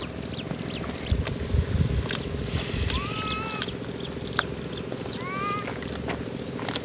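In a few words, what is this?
bird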